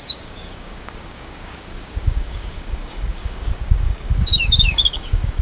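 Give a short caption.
European robin singing.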